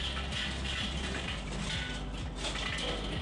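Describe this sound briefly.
Lit charcoal pouring out of a metal chimney starter into a kettle barbecue.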